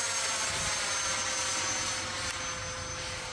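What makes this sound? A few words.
ducted fan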